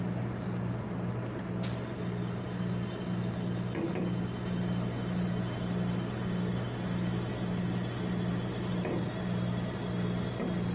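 Steady low hum of a rolled-ice-cream machine's refrigerated plate, with a few sharp knocks as a drinks can and a paper cup are handled on its steel pan: two close together about 4 s in, the loudest about 9 s in, and a lighter one near the end.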